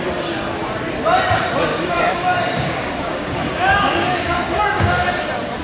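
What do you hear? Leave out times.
A basketball bouncing on a hardwood gym floor during play, a handful of separate bounces spaced irregularly, with players' and spectators' voices in a large gym.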